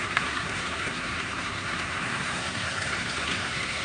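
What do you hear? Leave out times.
Corned beef with diced potatoes and tomatoes sizzling in a frying pan while being stirred with a spatula.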